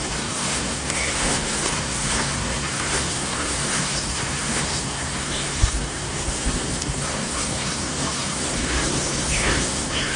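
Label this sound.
bird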